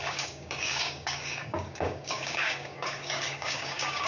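A spoon stirring and knocking against the sides of a bowl as oil is mixed into mashed banana and sugar: a quick, irregular run of clinks and scrapes.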